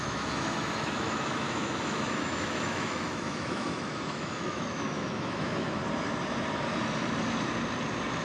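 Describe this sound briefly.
A 1999 Freightliner semi truck's diesel engine running under load as the truck pulls a trailer away and drives past.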